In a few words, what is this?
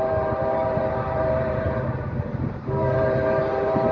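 train horn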